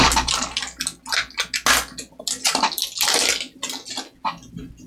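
Irregular crinkling rustles and small clicks of trading cards and their packaging being handled, busy for about four seconds and then thinning out.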